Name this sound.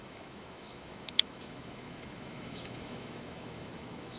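ambience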